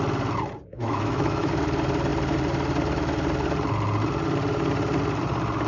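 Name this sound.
serger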